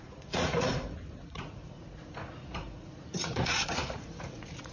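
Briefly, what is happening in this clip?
Stainless steel bowl and utensils clinking and knocking against a cooking pot as chopped pig's tail and corned pork are tipped into it. The clinks are scattered: a few single ones.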